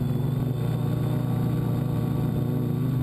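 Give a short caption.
Electric motors and propellers of a multicopter, heard close up from a camera mounted on it, buzzing loudly and steadily in flight.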